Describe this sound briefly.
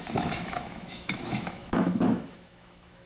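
Tecumseh Peerless riding-mower transaxle turned by hand at its input pulley, the gears inside clicking and rattling as they turn.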